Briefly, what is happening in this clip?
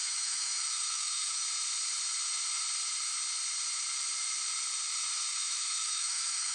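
Diamond cup wheel spinning in a Deckel FP1 milling machine spindle, grinding the cutting corners of an end mill: a steady, even hiss with several high whining tones over it.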